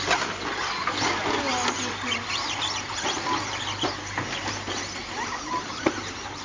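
Radio-controlled short course trucks racing on a dirt track: their motors whine up and down as they accelerate, with a few sharp knocks from jumps and landings, the loudest about six seconds in. A few short beeps sound now and then.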